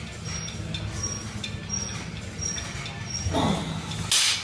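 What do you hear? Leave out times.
Gym weights clanking, metal on metal.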